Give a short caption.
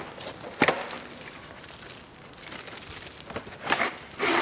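Clear plastic bag crinkling and rustling as a new panel air filter is pulled out of it and its cardboard box, in a few separate bursts.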